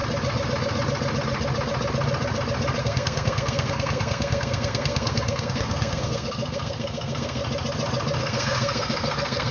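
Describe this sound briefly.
A site concrete mixer's engine running steadily under load.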